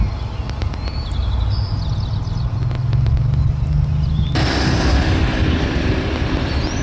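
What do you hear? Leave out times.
Outdoor ambient noise.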